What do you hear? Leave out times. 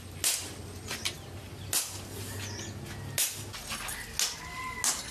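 Hammer blows on a red-hot steel cleaver blank on an anvil.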